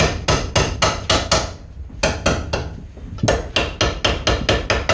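Dead blow hammer striking a bent metal bracket clamped in a bench vise, straightening it: fast, even blows about five a second, in three runs with brief pauses about two and three seconds in.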